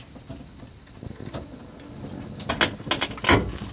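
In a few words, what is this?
truck body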